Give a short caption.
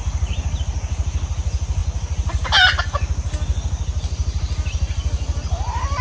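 Wild jungle fowl calling over a steady low hum.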